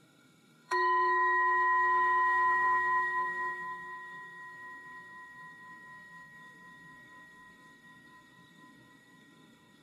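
A hand-held metal singing bowl struck once about half a second in, ringing with several clear tones that slowly die away, the highest fading first and the middle tone wavering slightly. It is the bell that rings in a silent meditation.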